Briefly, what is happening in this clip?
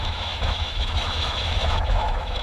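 Wind buffeting the microphone on an exposed sea cliff.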